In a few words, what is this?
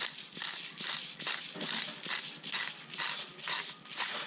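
pepper mill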